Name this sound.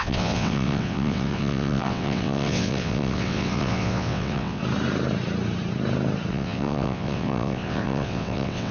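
cat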